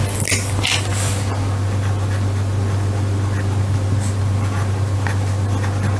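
Fineliner pen writing on paper, a faint scratching of the tip, after two sharp clicks about half a second and half a second in. A steady low hum runs underneath.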